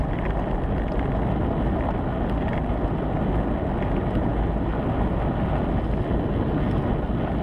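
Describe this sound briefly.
Steady rush of wind on a moving camera's microphone, mixed with tyres rumbling and rattling over a gravel track.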